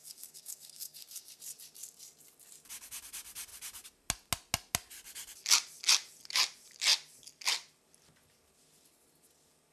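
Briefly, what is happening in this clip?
Close-up kitchen prep sounds. A spoon clinks in a glass jug.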